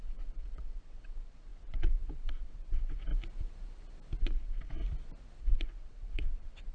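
Footsteps on concrete while walking, with irregular clicks and knocks roughly two a second, and low thumps from a body-worn camera jostling with each step.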